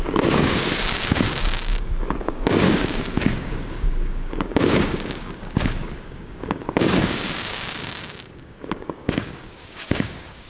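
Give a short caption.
Winda Spider Bot 30-shot consumer firework cake firing: shot after shot lifting off and bursting in the air.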